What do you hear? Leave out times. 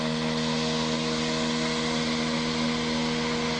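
Homemade robotic lawn mower's electric motors running as it drives over grass: a steady hum that holds one pitch, with a hiss over it.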